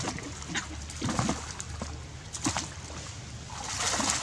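Water splashing and sloshing as macaque monkeys swim and play in a pool: several short splashes, then a bigger, louder splash near the end as one monkey thrashes in the water.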